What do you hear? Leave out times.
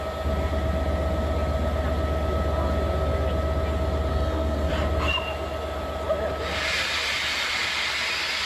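Steam hissing loudly from LNER Peppercorn A1 Pacific 60163 Tornado.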